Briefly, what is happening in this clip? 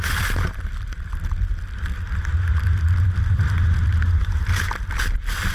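Wind buffeting the camera's microphone in a loud, steady low rumble while a rider descends through deep powder snow, with repeated bursts of hissing snow spray at the turns.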